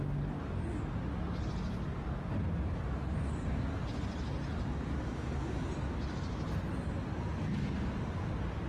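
Steady outdoor background rumble like distant traffic, with faint, short, high bird chirps and trills recurring every couple of seconds. A brief knock stands out about seven and a half seconds in.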